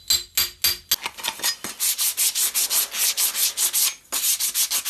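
A planishing hammer tapping a steel knee cop on a ball stake: five light taps, about three a second, each with a metallic ring, in the first second or so. Then a hand rubs back and forth over the steel surface, about four strokes a second, to near the end.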